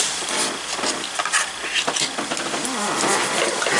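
Soft rustling and light taps of tarot cards being handled and laid down on a table, with a sharper click about two seconds in.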